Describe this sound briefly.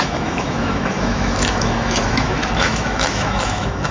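Metal forks clicking and scraping against a ceramic bowl of stir-fried noodles during eating: scattered light clicks.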